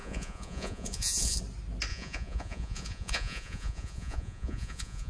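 Light clicks and rustling from a wiring harness, connector and ring terminal being handled, with a brief hiss about a second in, over a steady low hum.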